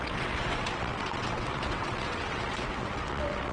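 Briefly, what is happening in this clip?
Car driving in rain: a steady hiss of rain and tyres on wet road.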